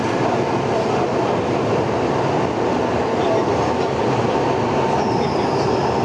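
Tokyo Metro 03 series chopper-control subway car running, heard from inside the car: a steady rumble of wheels and running gear with a thin steady tone, and a faint brief high squeal toward the end.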